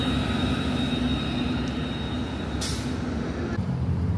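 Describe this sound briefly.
City street traffic.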